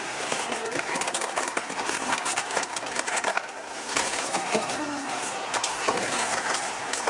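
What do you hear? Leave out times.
MacDonald Johnston JP6 rear-loader compactor on a Scania 93M garbage truck crushing bulky household waste (a sofa and timber) in its hopper. Repeated sharp cracking and splintering of wood, with long squealing tones as the packer blade presses the load down.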